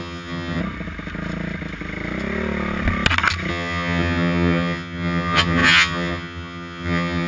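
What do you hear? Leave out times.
Dirt bike engine revving up and down as the rider rolls on and off the throttle, with several sharp knocks.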